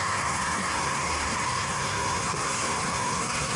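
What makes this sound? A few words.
gear motor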